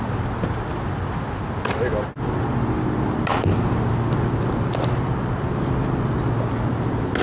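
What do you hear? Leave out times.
About eight sharp knocks or cracks, irregularly spaced, over a steady background with a low hum.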